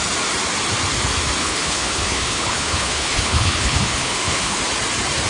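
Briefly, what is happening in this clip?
Steady rush of water spilling over a low stone dam's spillway onto flat rocks.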